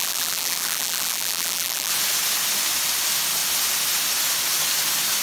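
Small waterfall cascading over rocks, a steady rushing splash of water.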